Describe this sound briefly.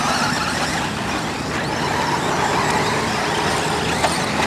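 Several radio-controlled off-road cars racing on a dirt track: a steady mix of small motors, their pitch sliding up and down as they speed up and slow.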